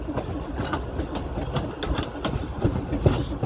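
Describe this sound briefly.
Narrow-gauge train running along the track: a steady low rumble with irregular clattering knocks from the wheels and the coaches.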